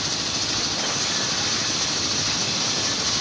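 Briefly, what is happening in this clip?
A powered sawmill ripping saw running continuously and cutting jackfruit-wood planks into thin boards. A steady motor hum sits under a loud, high hiss of the blade in the wood, with the low part shifting several times as planks go through.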